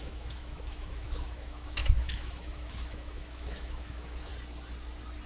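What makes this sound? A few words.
keyboard and mouse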